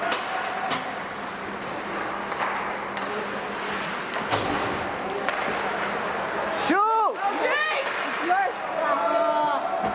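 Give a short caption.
Ice hockey rink in play: voices shouting and calling throughout, with several sharp bangs of the puck, sticks or bodies hitting the boards and glass.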